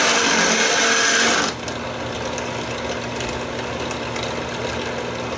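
Benchtop drill press cutting through a clamped metal bar: a loud, steady grinding sound for the first couple of seconds, then the bit is lifted clear and the press runs on freely with a lower, steady hum.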